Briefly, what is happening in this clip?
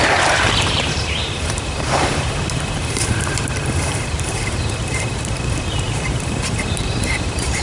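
Small twig fire crackling faintly under a titanium pot, with a few sharp clicks and taps.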